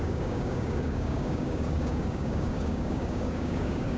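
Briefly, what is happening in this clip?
Combine harvester running while it cuts crop, its header reel turning: a loud, even drone of engine and machinery with a steady hum on top.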